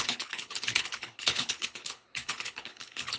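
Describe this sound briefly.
Fast, continuous typing on a STOGA mechanical keyboard: a dense stream of key clicks.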